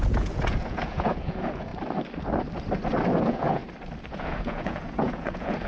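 Mountain bike tyres skidding and crunching over loose dirt and stones on a steep descent, with many small clattering hits from the bike over the rough ground. A low rumble of wind on the camera microphone runs underneath, heaviest at the start.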